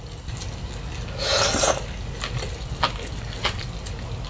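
Eating from a hot pot with wooden chopsticks: a short breathy rush of air at the mouth about one and a half seconds in, then a few light clicks of the chopsticks against a wooden bowl.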